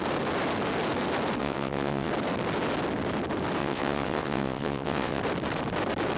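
Santa Ana wind of around 60 mph blowing into an SLR camera's built-in microphone: loud, steady wind noise with no break.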